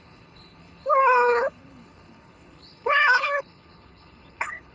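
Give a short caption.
Domestic cat yowling.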